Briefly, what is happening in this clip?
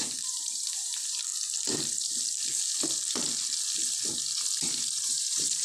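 Minced garlic and sliced onion frying in hot rendered pork fat in a wok, a steady high sizzle, with frequent short scrapes and taps of a spatula stirring them.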